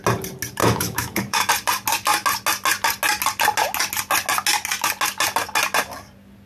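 Metal fork beating raw eggs in a ceramic bowl: a fast, even clatter of the tines striking the bowl, about six strokes a second. It stops about a second before the end.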